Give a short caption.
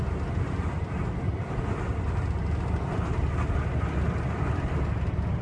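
Steady engine and road rumble heard from inside a vehicle's cab at highway speed, an even low drone with no breaks.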